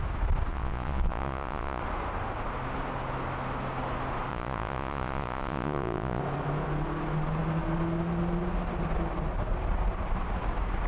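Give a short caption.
Vauxhall Corsa E's 1.4 naturally aspirated four-cylinder engine with an open cone air filter, its induction and engine note climbing steadily in pitch through three long pulls under acceleration, each one breaking off at a gear change or lift. A constant rush of road and tyre noise runs underneath.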